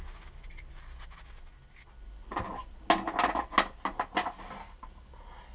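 Small metal fork parts and hand tools being handled and set down: a quick run of clinks and knocks in the middle, over a steady low hum.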